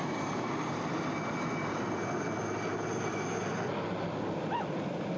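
Helicopter hovering: steady rotor and engine noise with a thin high turbine whine, the whine stopping about three and a half seconds in.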